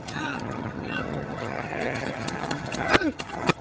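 Voices of players and coaches calling and shouting on an outdoor football practice field, with a few sharp knocks near the end.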